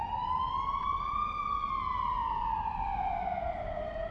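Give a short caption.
Emergency vehicle siren wailing.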